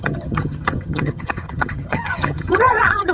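Running footsteps on a rubber running track, about three steps a second. Near the end a small child's high voice calls out for about a second.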